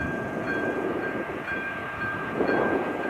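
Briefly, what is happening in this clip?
Freight train hauled by a Škoda 'laminátka' electric locomotive approaching, its rumble and wagon noise growing steadily louder. A steady high-pitched whine runs through it.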